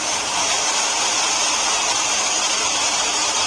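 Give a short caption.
Steady rushing of river water pouring over a weir and foaming down the rapids, an even noise that does not change.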